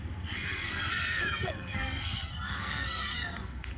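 Several high-pitched children's voices shouting and calling out, overlapping, in three stretches with short breaks between them. A steady low rumble runs underneath, and a couple of sharp clicks come near the end.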